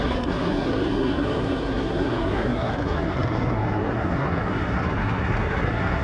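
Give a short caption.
Cat-deleted C7 Corvette Stingray's 6.2-litre V8 exhaust running hard at speed.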